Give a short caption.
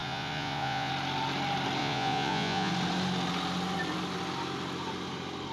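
John Deere 5050D tractor's three-cylinder diesel engine running steadily under load at about 1750 rpm in fourth gear while tilling.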